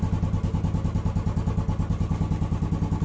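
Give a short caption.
Royal Enfield Bullet's single-cylinder engine idling just after starting, being warmed up, with a steady even beat.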